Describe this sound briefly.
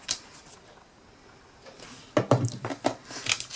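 Hands handling die-cut paper and card on a cutting mat, with a plastic glue bottle picked up and put down: light scattered clicks and paper rustles.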